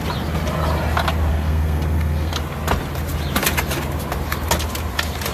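Scattered light clicks and knocks of a plastic car dashboard assembly being lifted and handled, over a steady low hum.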